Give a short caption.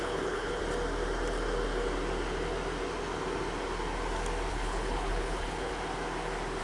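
Diesel multiple unit idling at the platform: a steady engine drone with a constant hum, unchanging as the train waits to depart.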